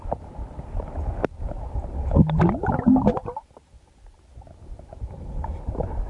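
Muffled rumbling and sloshing of water, picked up by a camera held underwater, with scattered small knocks. A short muffled pitched sound comes about two and a half seconds in, and the water noise dips briefly about a second later.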